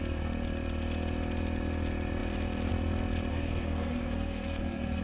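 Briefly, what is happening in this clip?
ATV engine running at a steady speed as the quad rides through packed snow.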